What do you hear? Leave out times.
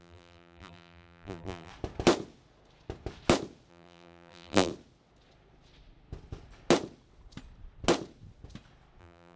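Rifle fired from the prone position in a practical shooting stage.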